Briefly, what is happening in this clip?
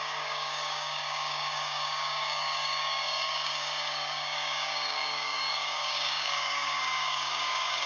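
Farm tractor engine at full throttle under load, pulling a weight sled.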